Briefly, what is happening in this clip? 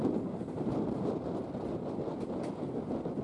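Passenger train running at speed, heard from aboard: a steady rumble of wheels on the rails mixed with wind buffeting the microphone, with a few faint clicks.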